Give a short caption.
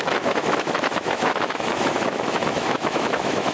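Wind rushing over a microphone held out of the window of a moving diesel-hauled train, with the steady running noise of the train beneath.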